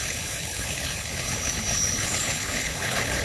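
DeWalt DCD780 20V cordless drill running under load, boring through the rusted sheet-metal motor mount where the old studs broke off. Its motor whine steps up in pitch about two seconds in.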